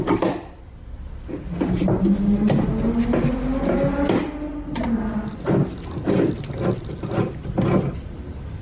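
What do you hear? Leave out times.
A Torx driver works the bolts on a Cadillac STS trunk latch actuator as the latch is worked free of the trunk lid: scattered clicks, taps and small knocks of metal and plastic.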